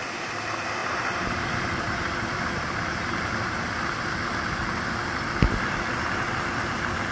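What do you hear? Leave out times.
Small quadcopter drone's propellers giving a steady buzzing hum while it hovers and flies.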